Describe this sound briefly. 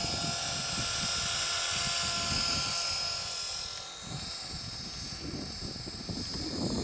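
Radio-controlled model helicopter lifting off and flying circuits: steady rotor noise with a high drive whine.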